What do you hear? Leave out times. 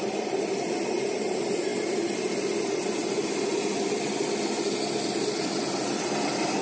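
Motorised grape crusher-destemmer running steadily, a continuous machine drone while grapes are fed into its steel hopper.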